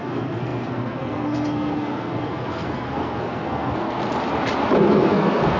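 Steady low rumble of city traffic and construction-site machinery. It gets suddenly louder about five seconds in and stays loud.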